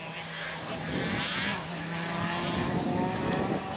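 Audi Sport Quattro S1 rally car's turbocharged five-cylinder engine running at steady revs, dropping to a lower pitch about two seconds in, with a brief hiss about one and a half seconds in.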